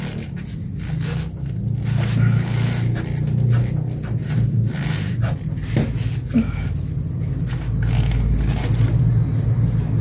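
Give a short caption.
Scrapes and short clicks as a rubber LPG gas pipe is worked off its fitting on the injector rail by a gloved hand, over a steady low hum.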